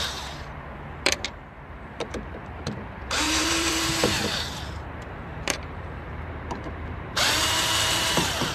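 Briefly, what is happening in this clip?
Cordless screwdriver with a T20 Torx bit backing out the screws of a diesel fuel filter housing lid. There are four short runs of motor whine, each winding down as it stops, with light clicks of the bit and screws between runs.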